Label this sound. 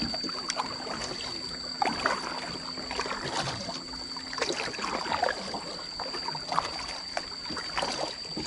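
kayak paddle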